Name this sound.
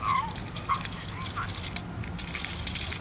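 bird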